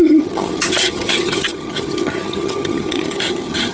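Wooden spoon stirring chopped salsa in a glass bowl: several sharp clicks and knocks against the glass about a second in, then faint scraping. A brief vocal sound comes at the very start.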